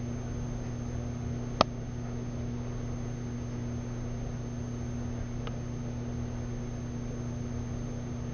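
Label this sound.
hum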